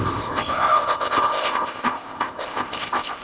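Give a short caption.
Adélie penguin colony.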